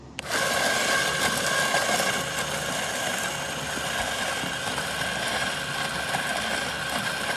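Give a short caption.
Electric ice cream maker's motor running on a wooden bucket of ice, a steady whine over the churning of the canister in the ice.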